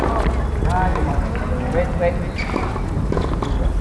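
Voices of tennis players talking on the court, with a few sharp knocks near the start and one about three seconds in.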